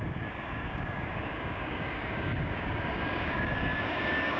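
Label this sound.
jet airliner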